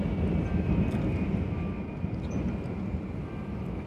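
Steady low rumble of a Shinkansen bullet train's passenger cabin while the train runs, with a faint steady high whine.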